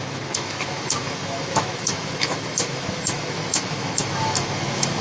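Small slide switch of a solar LED torch being slid back and forth by hand, clicking about twice a second. The switch had jammed and, freshly oiled, is starting to work free.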